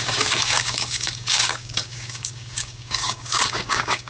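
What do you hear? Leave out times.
Scissors cutting through a plastic mailing envelope.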